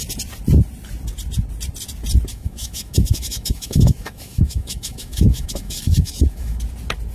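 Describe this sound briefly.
Marker tips scratching and rubbing across paper as an area is coloured in, with scattered light taps and knocks of the pen and hand against the paper and desk.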